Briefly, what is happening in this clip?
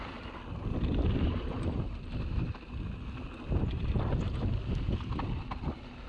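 Mountain bike riding fast down dry dirt singletrack: wind rushing over the microphone, with the tyres on dirt and the bike rattling over bumps in scattered sharp clicks.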